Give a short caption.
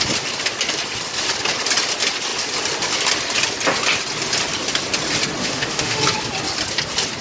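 Rain falling on a hard floor: a steady hiss of rain, dotted with many separate drop hits.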